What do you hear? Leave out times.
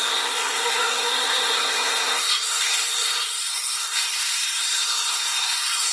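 A handheld rotary tool's cut-off wheel grinding through a steel rod, its motor whine sagging and wavering in pitch under the load.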